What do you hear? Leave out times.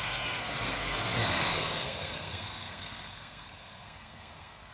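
The Transall C-160's two Rolls-Royce Tyne turboprops pass close on landing: a loud propeller drone with a high, steady turbine whine.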